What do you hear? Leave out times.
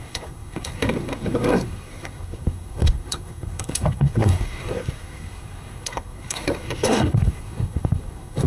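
Irregular clicks and metal knocks as the hinge linkage and micro switches of a steel helmet faceplate are worked by hand.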